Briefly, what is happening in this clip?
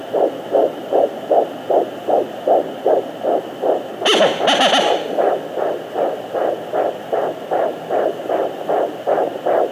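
Handheld fetal Doppler picking up a 12-week fetus's heartbeat.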